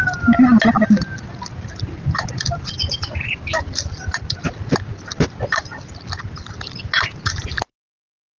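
Plastic ladle stirring thick vegetable batter in a glass bowl: soft wet squelching with scattered small clicks of the ladle against the glass. The sound cuts out completely for about a second near the end.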